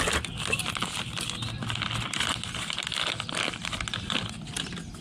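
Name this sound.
plastic packaging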